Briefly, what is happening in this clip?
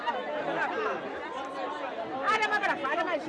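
Overlapping chatter of several people talking at once.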